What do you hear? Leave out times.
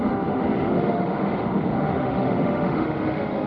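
Antonov An-124's four Progress D-18T turbofan engines passing overhead in a flyby. The engine noise swells to a peak mid-pass and eases off as the aircraft moves away, with a whine that slowly falls in pitch.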